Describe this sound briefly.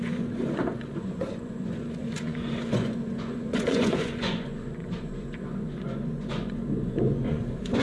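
Scattered knocks and clicks at irregular intervals over a steady low hum.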